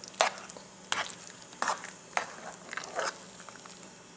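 Spoon stirring and folding a thick, creamy mashed-potato filling in a pan, giving a few faint, soft squelching clicks, roughly one every half second to second.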